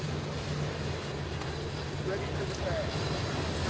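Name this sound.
freight train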